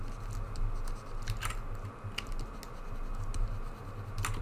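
Stylus scratching across a pen drawing tablet during sculpting strokes, with a few sharp clicks, over a low steady hum.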